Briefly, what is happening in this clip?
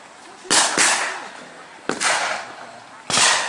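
Five rifle shots fired in the open: two in quick succession early on.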